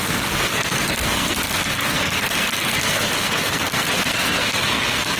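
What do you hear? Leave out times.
Extremely heavy summer downpour.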